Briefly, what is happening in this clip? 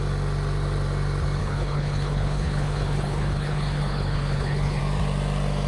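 Simplicity Sovereign garden tractor's engine idling steadily.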